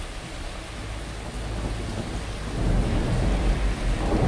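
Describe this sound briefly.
Rain falling steadily.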